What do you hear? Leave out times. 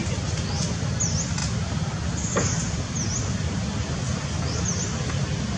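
Outdoor ambience: a steady low rumble.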